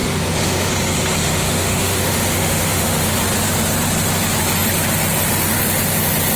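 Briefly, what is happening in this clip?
Oshkosh rotary snow blower working at full power: its heavy engine drones steadily under the dense rush of the rotary head chewing and throwing snow.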